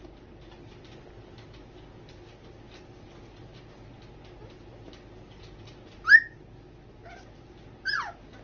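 Four-week-old miniature Bordoodle puppies yelping while they play-wrestle: a sharp, high squeal about six seconds in, then a second squeal that falls in pitch about two seconds later, over faint light ticking.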